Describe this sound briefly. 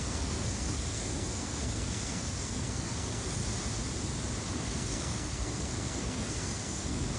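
Sulzer diagonal steam engine of a 1910 paddle steamer running at steady speed: an even rushing hiss over a low rumble, with no distinct knocks or pauses.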